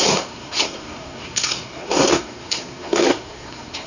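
A person slurping ramen noodles off chopsticks: a run of about six short, noisy slurps, the first and longest about half a second.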